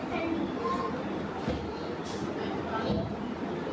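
Steady, loud rushing whir of a small electric fan running close to the microphone.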